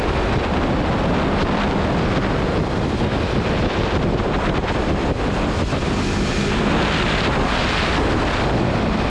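Heavy wind buffeting the microphone of a Yamaha MT-03 motorcycle riding at speed, with the engine's hum faintly showing through at times.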